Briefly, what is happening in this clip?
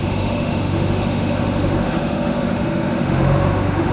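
JCB 3DX backhoe loader's diesel engine running steadily while its backhoe arm digs and dumps soil, the engine note swelling slightly now and then as the hydraulics take load.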